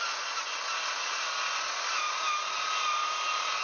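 Power drill spinning a wire wheel brush against a rusty metal bracket: a steady high whine over a scratchy hiss.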